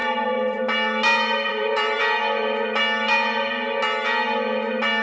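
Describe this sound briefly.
Two swinging bronze church bells, Petr of about 450 kg and Pavel of about 380 kg, rung together.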